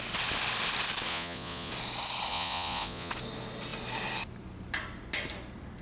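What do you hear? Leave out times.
Rotary hammer drill boring an anchor hole into the concrete floor.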